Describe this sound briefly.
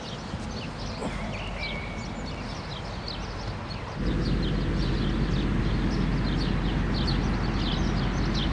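Many small birds chirping busily, short quick calls over one another.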